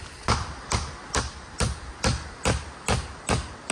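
Hammer driving a nail into a wooden pole: nine sharp, evenly paced strikes about two a second, starting about half a second in.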